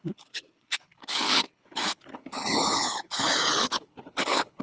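ACDelco cordless electric ratchet run in a string of short bursts, driving in the screws of a new cab marker light on the truck's metal roof, after a few light clicks of handling.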